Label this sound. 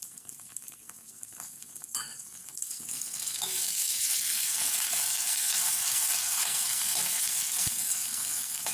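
frying food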